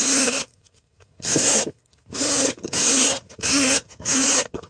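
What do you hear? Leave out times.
Cordless drill driving screws into a wooden board, its motor whirring in about nine short bursts with brief pauses between them.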